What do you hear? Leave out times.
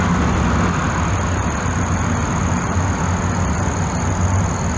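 Diesel truck engine idling, heard from inside the cab: a steady low rumble with a faint steady high whine above it.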